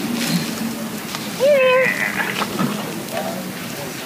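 A raccoon gives one short whining call, a rising cry held for about half a second, a little under two seconds in, among faint scuffling of raccoons foraging in the dirt.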